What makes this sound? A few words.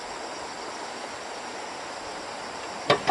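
insects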